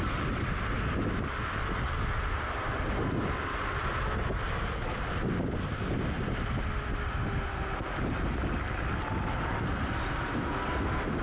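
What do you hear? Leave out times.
Wolf Warrior electric scooter on the move.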